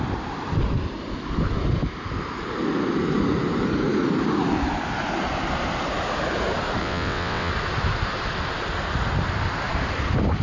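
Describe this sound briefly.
A waterfall rushes steadily into a pool, with wind buffeting the microphone in irregular low gusts.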